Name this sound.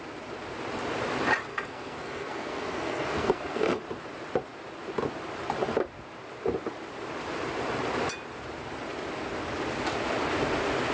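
rain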